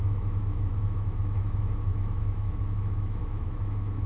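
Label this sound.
electrical hum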